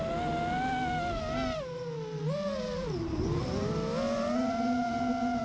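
Multirotor drone motors and propellers whining, the pitch sliding down and back up with throttle changes. The whine dips lowest about three seconds in, then climbs back.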